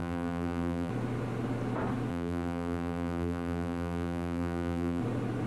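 Steady low machine hum, like a running kitchen appliance or fan, with a light knock about one and a half seconds in and a few faint clicks near the end.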